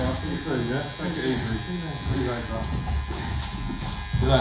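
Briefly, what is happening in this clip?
Corded electric hair clipper running steadily with a constant buzz, trimming a beard along the neck and jawline.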